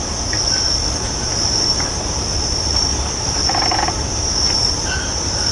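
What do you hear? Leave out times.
Insects chirring: a steady, high-pitched pulsing trill over a low background rumble.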